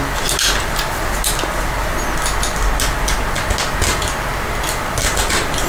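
Utility knife cutting through the stitched seam of a baseball cap's visor: faint, irregular little snicks as the threads give, with a quicker cluster a little before the end.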